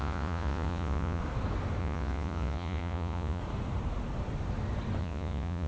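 Steady street ambience: a low, even rumble of city traffic.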